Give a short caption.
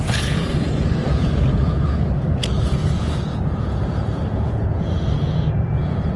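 Steady low rumble on a body-worn microphone.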